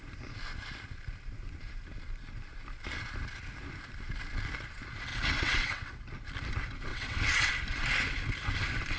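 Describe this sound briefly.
Skis hissing and scraping over snow, with wind rumbling on the microphone.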